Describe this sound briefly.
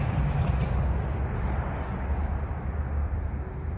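Barred owls hooting at night.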